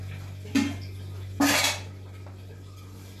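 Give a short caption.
Metal cookware clattering: a steel pot, pan and lid being set down and knocked together.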